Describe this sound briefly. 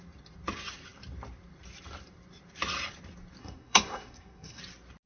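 Metal spoon and wooden spatula clinking and scraping against a metal mixing bowl while chopped fruit, egg and ham are tossed with mayonnaise.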